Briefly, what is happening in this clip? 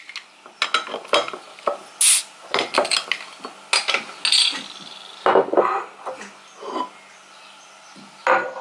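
Glassware and tableware clinking and knocking on a table: a pint glass being handled and set down, in a long run of short, sharp clinks and taps.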